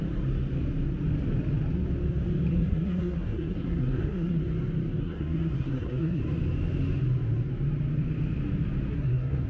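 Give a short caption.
Steady city street ambience: the low, continuous noise of road traffic.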